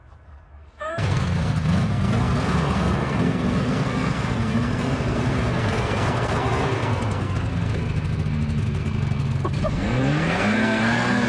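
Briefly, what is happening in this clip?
Snowmobile engine running under throttle as it is ridden.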